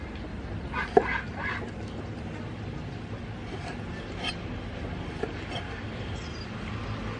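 Cleaver slicing a lime on a round wooden chopping board, a few separate knocks of the blade on the wood, the sharpest about half a second in.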